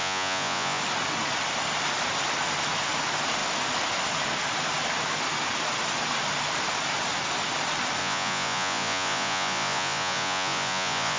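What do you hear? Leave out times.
A steady, even hiss that does not change, with no calls or other distinct sounds.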